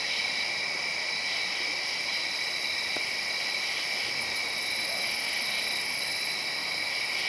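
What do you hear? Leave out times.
Night insect chorus: a steady, high-pitched drone of several shrill tones held without a break.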